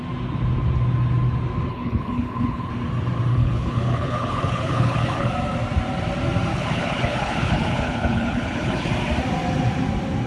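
Double-deck electric train pulling away from a station platform and gathering speed: its traction motors give a whine that climbs steadily in pitch over the wheels' rumble and the rail noise.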